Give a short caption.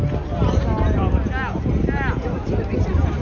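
Distant voices of players and spectators calling and shouting across a rugby field.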